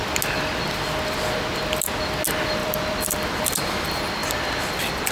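Swiss Army knife blade cutting into a thin wooden stick, a handful of short, crisp cuts, the loudest bunched together between about one and a half and three and a half seconds in.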